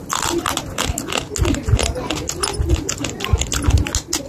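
A person biting and chewing hard, brittle pieces of clay, such as slate pencil or Multani mitti (Fuller's earth), giving an irregular run of sharp crunches and cracks, several a second.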